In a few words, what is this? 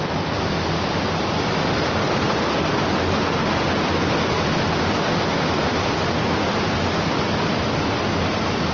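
surf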